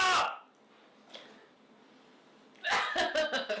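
A short loud vocal exclamation at the start, then a quiet pause, then laughter breaking out about three seconds in.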